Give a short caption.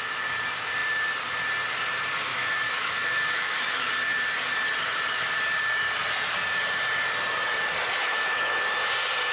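Model diesel locomotive running on a layout: the steady engine sound of an MTH ES44AC GEVO model together with its wheels rolling on the track, with a steady high tone over the rumble.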